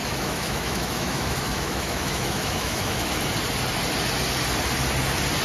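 Heavy tropical downpour pouring onto the road and pavement: a steady, even hiss of rain. Near the end a double-decker bus's engine rumbles low under the rain as it approaches.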